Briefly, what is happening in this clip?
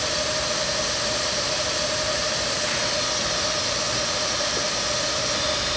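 DC TIG welding arc on thin stainless steel, run at 45 amps from an Everlast PowerTIG 255EXT.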